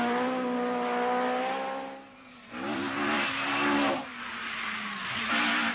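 Ford Escort Mk2 rally cars driven flat out on a tarmac stage. An engine is held at high revs for about two seconds, then drops off. Another car comes through with rising revs and tyre noise, and a high-revving engine returns near the end.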